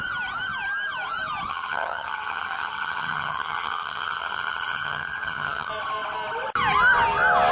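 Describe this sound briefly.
Several emergency-vehicle sirens sounding at once, their wails slowly rising and falling and overlapping.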